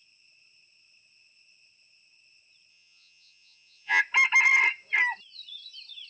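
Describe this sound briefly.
Red junglefowl roosters crowing.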